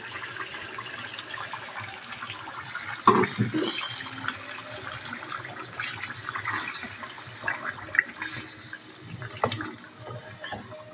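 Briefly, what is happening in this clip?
Freshly poured wet tomato, green chilli and onion paste sizzling and bubbling in hot oil with chicken pieces in an aluminium karahi, with a few short scrapes of a spatula against the pan as it is stirred.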